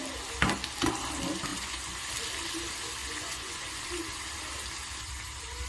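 Chopped spring onion greens sizzling in hot oil in a small pan, a steady frying hiss. A metal spoon stirs them and clicks twice against the pan about half a second in.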